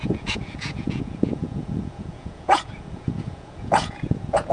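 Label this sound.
dog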